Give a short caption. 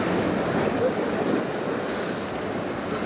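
Steady rush of river water washing against the shore, with some wind.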